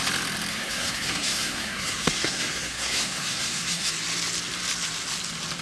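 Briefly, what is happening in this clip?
Rokon Trailbreaker two-wheel-drive motorcycle's engine running at low speed as it goes down a steep slope, a steady low engine note that fades as the bike moves away.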